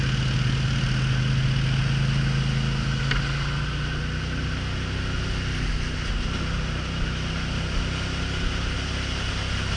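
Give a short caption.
Polaris Sportsman ATV engine running steadily at trail speed as the quad is ridden along a wet trail and through a creek crossing.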